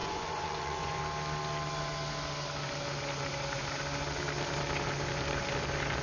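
Motorboat engine running steadily under load while towing a water skier, with the rush of wake water and wind over it.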